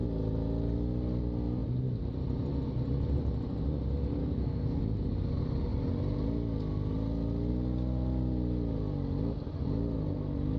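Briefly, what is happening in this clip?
Yamaha XJ6's inline-four engine with a loud aftermarket exhaust, ridden at low speed.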